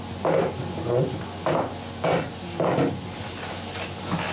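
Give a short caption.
A run of light clicks and knocks at uneven intervals.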